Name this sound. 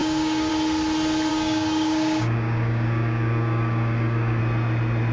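machinery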